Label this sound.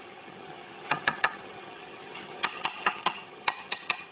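tapping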